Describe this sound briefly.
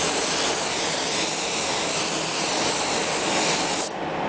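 Spray gun hissing as it mists liquid over a black-coated panel in the spray-chrome process.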